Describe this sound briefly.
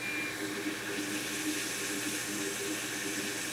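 Hot air rework station blowing a steady hiss of air from its nozzle, switched on and coming up to temperature to lift a blown backlight fuse off the logic board.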